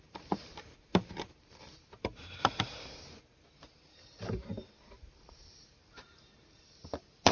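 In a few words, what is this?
hand tools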